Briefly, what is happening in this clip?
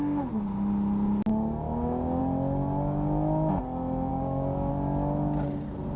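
2020 Toyota Supra's turbocharged 3.0-litre inline-six, fitted with an aftermarket downpipe and tune on the stock exhaust, accelerating hard from inside the cabin.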